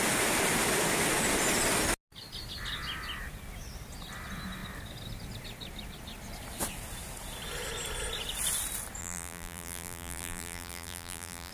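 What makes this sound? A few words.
river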